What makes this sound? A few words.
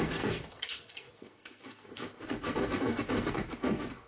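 rasping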